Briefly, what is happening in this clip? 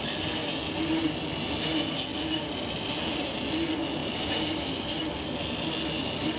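Rotary ring stretch-wrapping machine running, its film carriage circling a big bale of peat substrate and winding stretch film around it: a steady mechanical noise.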